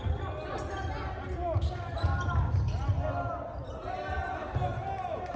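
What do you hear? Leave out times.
Basketball game sounds in a large gym: a basketball bouncing on the hardwood court among indistinct voices of players and spectators.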